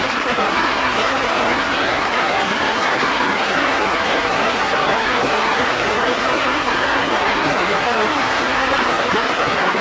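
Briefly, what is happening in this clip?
Shallow, fast-flowing creek rippling over stones right at the microphone: a steady, even rush of water.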